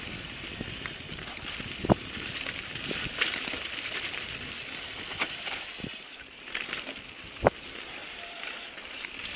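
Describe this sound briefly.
Mountain bike riding a rough dirt trail: a steady rumble and crackle of the tyres on dirt and stones, with frequent sharp knocks and rattles from the bike over bumps.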